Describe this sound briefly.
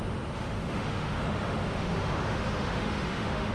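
Steady roadside traffic of cars and motorbikes passing close by, a continuous rumble of engines and tyres with no gaps.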